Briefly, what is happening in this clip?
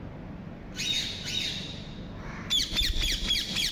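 Indian ringneck parakeets squawking.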